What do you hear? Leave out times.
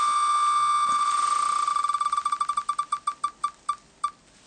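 Spinning-wheel tick sound from the wheelofnames.com name picker.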